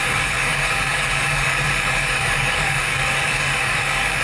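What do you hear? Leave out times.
Honda CBR600 sport bike's inline-four engine running at a steady cruise, heard from a helmet-mounted camera along with the rush of wind, with no change in engine pitch.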